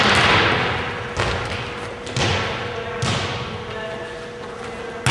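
A volleyball spiked with a sharp, loud smack that echoes through the gym, then the ball rebounding three more times about a second apart, each softer. Near the end comes another loud hit, cut off abruptly.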